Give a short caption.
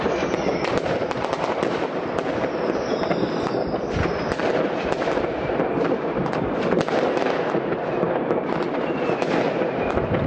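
New Year's Eve fireworks and firecrackers going off all over a city: countless bangs and crackles overlapping into one continuous crackling, with occasional short whistles.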